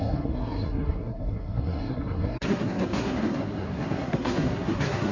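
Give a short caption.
Freight train cars rolling directly over a microphone lying between the rails: steel wheels running on the track with steady metallic ringing tones.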